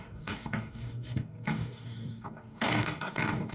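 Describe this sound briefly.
A tarot deck being shuffled by hand: cards sliding and tapping against each other in quick, irregular clicks and rustles.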